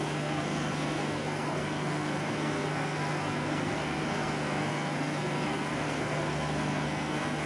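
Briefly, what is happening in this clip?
Drilling-rig machinery running steadily: a constant low hum under a broad machine noise.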